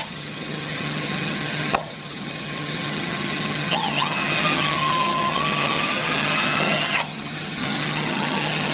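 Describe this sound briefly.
Cordless drill boring through rubber hockey pucks: the motor's whine sags in pitch as the bit bites.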